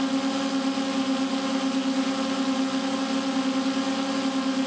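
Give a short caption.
Electric motors and propellers of a radio-controlled multirotor drone, recorded on the craft itself: a loud, steady buzzing hum with a strong low tone.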